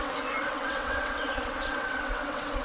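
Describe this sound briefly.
A swarm of honey bees buzzing steadily and densely.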